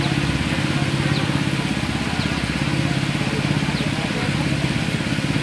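A small engine running steadily at an even idle, with faint voices in the background.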